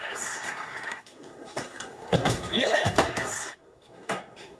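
Skateboard wheels rolling on pavement with a few sharp clacks of the board, under a voice shouting "Yes!" at the start, about halfway and again at the end.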